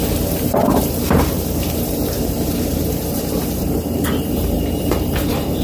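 Two sharp metal clanks about half a second apart, the first ringing briefly, as the baking tray and oven rack are handled. A faint steady hiss lies underneath.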